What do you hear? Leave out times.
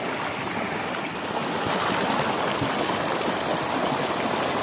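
Floodwater rushing fast over an embankment road and spilling into flooded paddy fields: a steady, loud rushing.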